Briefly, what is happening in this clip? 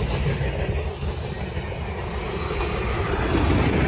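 Freight cars of a passing CSX mixed manifest train rolling by on the adjacent track.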